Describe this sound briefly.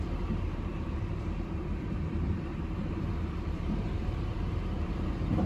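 Cabin sound of a Scania K230UB city bus on the move: its nine-litre five-cylinder diesel engine and road rumble running steadily.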